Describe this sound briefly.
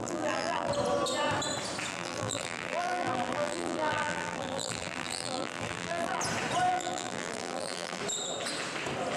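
A basketball bouncing on a gym court as it is dribbled, with many voices of people shouting and talking in a large gym.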